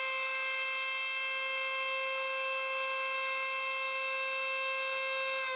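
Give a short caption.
Sentry 14V-B electromechanical outdoor warning siren sounding during a tornado siren test. It holds one steady tone.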